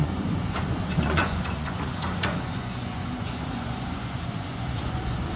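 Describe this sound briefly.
Heavy diesel engines of an excavator and dump trucks running steadily.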